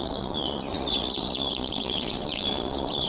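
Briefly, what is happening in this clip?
Many small birds chirping and twittering at once, a dense chorus of short calls, over a steady low rushing background noise.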